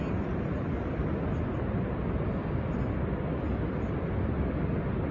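Steady roar of Niagara's American Falls: a loud, even, low rush of falling water that does not let up.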